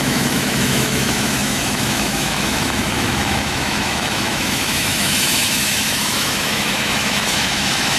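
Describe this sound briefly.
Diesel city buses and other traffic on a rain-soaked road: a steady engine hum under the hiss of tyres through standing water, the hiss swelling several times as vehicles pass.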